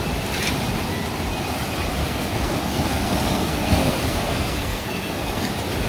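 Steady rush of sea surf on a rocky shore, with wind buffeting the microphone.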